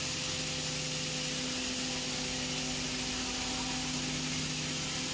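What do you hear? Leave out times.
Belt-driven hammer mill (pulverizer) running at full speed, powered by an electric motor and grinding maize fed into its hopper: a loud, steady rushing noise over a constant machine hum.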